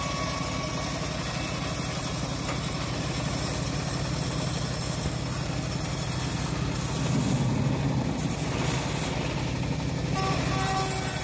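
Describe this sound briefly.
Homemade bandsaw mill running steadily, its drive humming while the blade saws lengthwise through a teak slab.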